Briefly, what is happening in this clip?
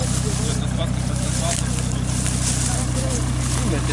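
Jeep Grand Cherokee engine idling steadily while the SUV sits stuck in deep mud, with people talking faintly in the background.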